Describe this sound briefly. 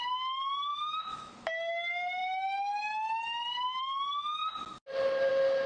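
Macao's emergency alert siren.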